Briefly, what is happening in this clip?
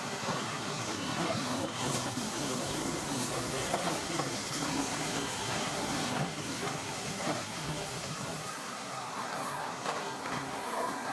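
Manx Electric Railway tramcars running on the track.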